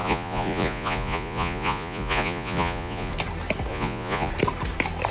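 Hooves of a passing mule train clopping on a rocky dirt trail, in an uneven patter of steps, with one hoof strike louder than the rest near the end.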